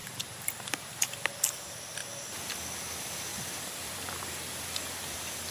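A person eating by hand: short wet clicks and smacks of chewing and lip-smacking, several in the first two seconds and a couple more near the end, over a steady outdoor background hiss with a faint high whine.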